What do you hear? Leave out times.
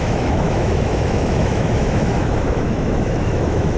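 Heavy wind rush over the microphone of a camera moving fast downhill, mixed with the steady rumble of longboard wheels rolling on a concrete road.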